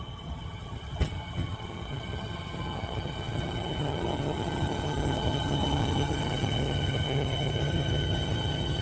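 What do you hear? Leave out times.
Siemens Nexas electric train running in along the platform, growing louder as it nears, with steady high-pitched wheel squeal and a motor whine that falls in pitch as it slows. A few sharp clacks of wheels over rail joints.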